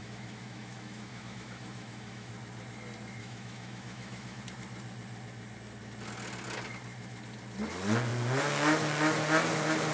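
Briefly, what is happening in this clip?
Rally car engine heard from inside the cabin.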